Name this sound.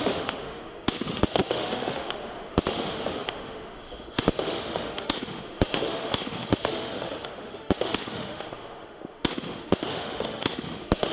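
firework battery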